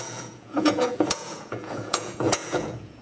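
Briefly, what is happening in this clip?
Hammer blows on a spanner fitted to a top-loading washing machine's 36 mm gearbox check nut: about five sharp metallic strikes at an uneven pace, knocking the jammed nut anticlockwise to loosen it.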